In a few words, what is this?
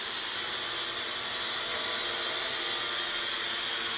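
quadcopter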